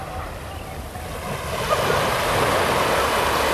外木山海灘, 大武崙, Keelung City - At the beach
sound of the waves, At the beach
Zoom H2n MS+XY +Sptial Audio
Anle District, Keelung City, Taiwan, 4 August 2016, ~10:00